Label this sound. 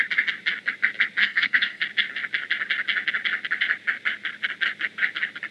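heron chicks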